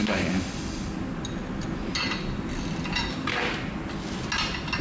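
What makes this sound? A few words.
shop tools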